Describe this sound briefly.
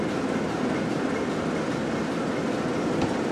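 A 500 lb Nazel self-contained air hammer running with a steady mechanical rumble as its built-in compressor works.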